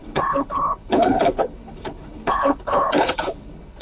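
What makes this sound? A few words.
sewing machine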